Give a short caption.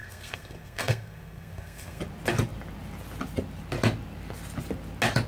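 Oracle cards being handled at a table.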